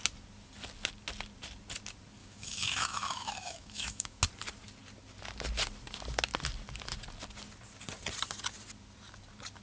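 Dried baby's breath stems and paper crackling and crunching as they are pressed down onto a glued art journal page: scattered small crisp crackles, with a longer scratchy rustle about two and a half seconds in.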